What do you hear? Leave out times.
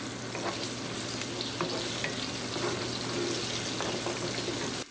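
Onion, tomato and garlic sizzling in hot oil in a frying pan while a wooden spoon stirs them.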